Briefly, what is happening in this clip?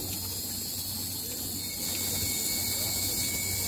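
Steady, high-pitched insect chorus in tropical greenery, with a low rumble underneath.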